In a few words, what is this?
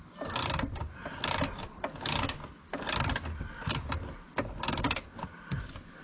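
ratchet wrench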